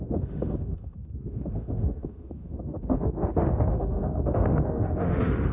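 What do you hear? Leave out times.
Wind buffeting the microphone: a loud, low rumble that swells in two strong gusts.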